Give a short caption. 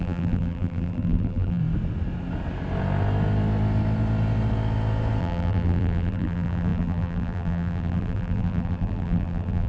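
2020 Yamaha SMax scooter's 155 cc single-cylinder engine running under way, heard over wind and road noise.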